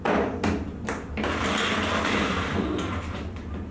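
A plastic thermos flask knocking several times in the first second as it is capped and set down, then water sloshing as a hand swishes through a plastic basin.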